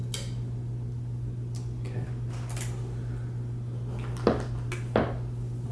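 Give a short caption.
Scattered knocks and clatter of the DAVID SLS-2 3D scanner's slide rail, with its projector and camera mounted, being handled, lifted out of its box and set down on the table.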